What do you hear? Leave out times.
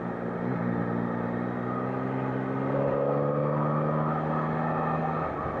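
Yamaha MT-09 SP three-cylinder engine running under light throttle while riding.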